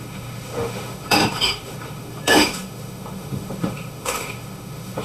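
A fork clinking and scraping against a plate while salad is eaten, with a few sharp clinks about one and two seconds in and fainter taps later.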